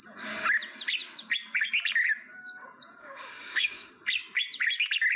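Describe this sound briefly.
Songbirds singing.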